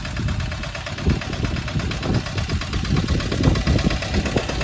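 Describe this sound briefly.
Engine of a sanedo, a motorcycle-based mini tractor, running steadily as it pulls a groundnut seed drill, with a rapid even chugging.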